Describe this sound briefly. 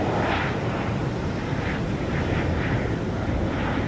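Bombardier Global 5000 business jet's twin Rolls-Royce BR710 turbofans at takeoff power through the takeoff run and climb-out.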